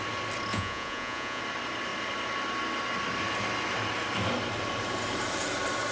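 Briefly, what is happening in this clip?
Milling machine spindle running with a steady gear whine while a 1-inch cutter cuts through a steel block, over a continuous hiss from the air-blast coolant nozzle aimed at the cut.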